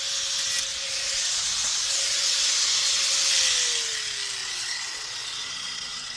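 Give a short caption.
Electric angle grinder running at full speed.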